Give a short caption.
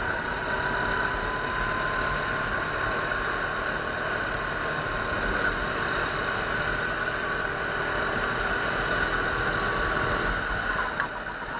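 Go-kart engine heard close from on board while lapping, its pitch slowly rising under acceleration and falling off as the throttle is eased.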